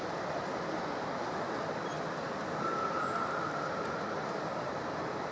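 Steady din of an exhibition hall, with a high whine from a radio-controlled Liebherr 634 crawler loader's hydraulics starting about two and a half seconds in and holding for about two seconds as it works its bucket.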